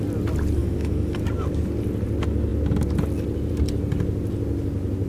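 A steady low mechanical hum, typical of a boat motor, with a few faint clicks and small splashes as a bass is reeled in on a baitcasting reel and thrashes at the surface.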